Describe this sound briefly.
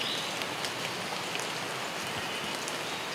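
Steady rain falling on the forest foliage.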